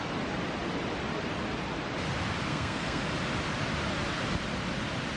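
Steady rush of the Suuçtu waterfall in heavy, rain-swollen flow.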